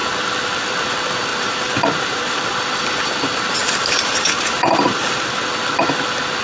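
Wooden chopsticks tapping against a ceramic plate three times, the loudest about four and a half seconds in, with a short patch of light crackling just before it as the fish is picked at.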